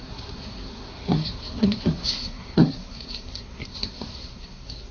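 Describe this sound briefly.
Japanese Bobtail kittens scuffling and pouncing on a hard floor and rugs: light paw patter and soft thumps.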